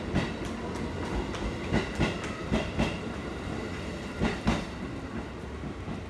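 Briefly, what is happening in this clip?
A stainless-steel JR East commuter electric multiple unit pulls out of the station. Its inverter-driven traction motors whine, rising in pitch as the train speeds up, while the wheels click over the rail joints, faster and louder as the cars roll past.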